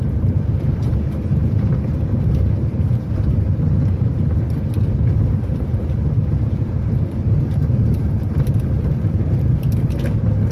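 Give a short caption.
Inside a car driving slowly over a rough, muddy dirt road: a steady low rumble of engine and tyres, with occasional faint light rattles.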